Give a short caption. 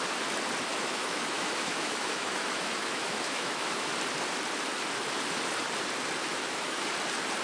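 Shallow water of the river Steyr flowing over a stony riverbed: a steady, even rush of water with little deep rumble.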